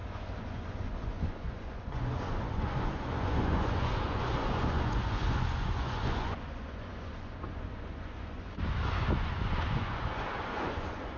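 Car driving along a rough dirt track, heard from outside the vehicle: tyre and road noise over a low rumble, with wind on the microphone. The noise gets louder twice, for a few seconds each time.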